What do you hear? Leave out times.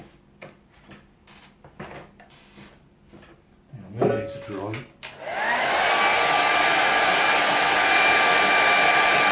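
Handheld hair dryer drying a wet watercolour painting.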